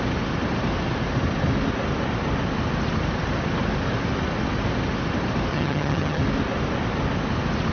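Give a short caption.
Steady city street traffic noise: a continuous rumble of vehicle engines and road noise with no single event standing out.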